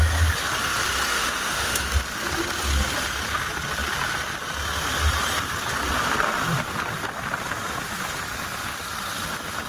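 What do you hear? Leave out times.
Steady rushing noise of a motorcycle on the move.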